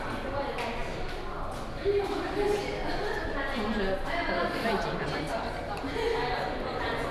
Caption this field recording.
In the hall, At the university